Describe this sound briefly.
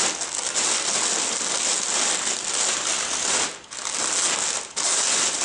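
Continuous close rustling and crinkling from something being handled.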